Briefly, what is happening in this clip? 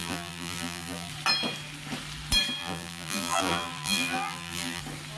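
A spatula stirring and scraping okra and fried potato pieces with spices in a pan, knocking sharply against the pan at irregular moments, over a light sizzle of frying.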